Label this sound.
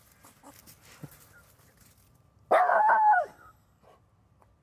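dog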